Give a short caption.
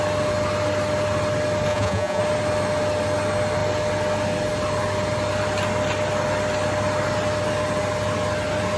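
Canister vacuum cleaner running steadily, its motor noise carrying a constant whine.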